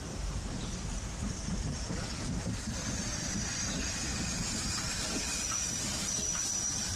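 USATC S160 steam locomotive passing close by, hissing steam over the low rumble of its wheels and motion. The hiss grows louder as the engine comes by, with a thin steady high hiss added from about six seconds in.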